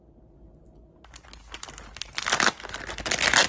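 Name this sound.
crinkling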